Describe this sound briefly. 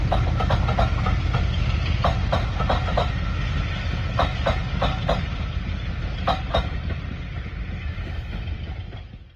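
Class 33 diesel locomotive 33109 hauling a train, its Sulzer engine running and slowly fading as the wheels click over rail joints in short groups.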